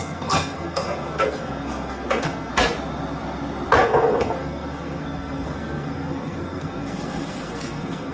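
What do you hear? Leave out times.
A few sharp knocks and clatters of a container, lid and cup being handled on a kitchen worktop.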